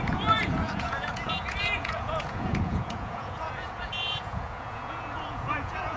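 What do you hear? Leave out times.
Indistinct, overlapping voices of players and spectators calling out across an open rugby league field, with no clear words, over a low outdoor rumble.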